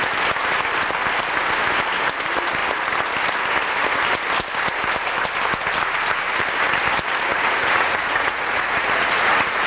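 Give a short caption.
Audience applauding steadily.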